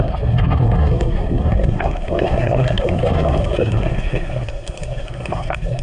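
Muffled underwater sound picked up by an action camera below the surface: a steady low rumble of water with scattered small clicks.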